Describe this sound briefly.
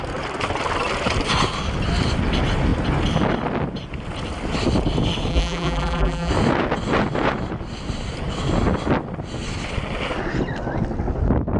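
Wind rushing and buffeting over a rider-mounted camera's microphone as a downhill mountain bike runs at speed down a steep dirt ridge, with the bike's rattling and the tyres' knocks over rough ground mixed in.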